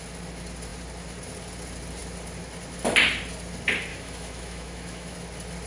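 A steady low hum, with two short sudden noises about three seconds in, less than a second apart, the first louder and longer than the second.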